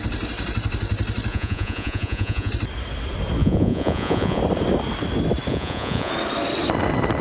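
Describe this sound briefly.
Firefighting aircraft noise.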